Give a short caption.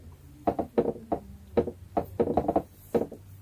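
Paintbrush dabbing and tapping on a canvas coated in wet acrylic paint and water.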